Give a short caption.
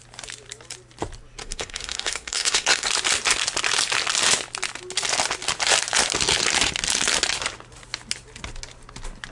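Foil trading-card pack wrappers being torn open and crinkled by hand, in three long stretches of rustling with short quieter gaps between.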